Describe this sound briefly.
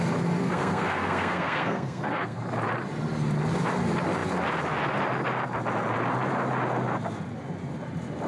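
Off-road vehicle engine running as it drives over sand dunes, its pitch stepping up and down with the throttle.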